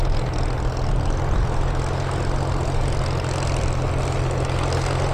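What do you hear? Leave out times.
Piston-engined propeller aircraft running steadily.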